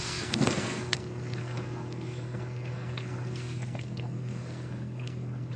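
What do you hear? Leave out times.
Boat motor idling low and steady.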